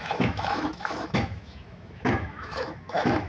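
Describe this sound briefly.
Hand-milking.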